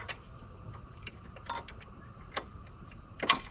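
Small metal clicks and clinks as a steel locking pin on a wire lanyard is handled and fitted into the steel ramp bracket of a hitch-mounted bike rack. The clicks are irregular, with a louder cluster about three and a half seconds in.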